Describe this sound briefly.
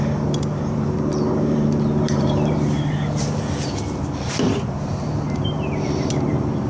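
A motor running steadily with a low hum.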